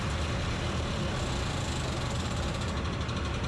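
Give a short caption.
New Holland TR86 combine running with its separator engaged.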